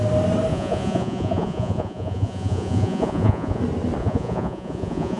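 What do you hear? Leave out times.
Electric commuter trains running past at close range: a heavy rumble of wheels on rail from a long multiple unit.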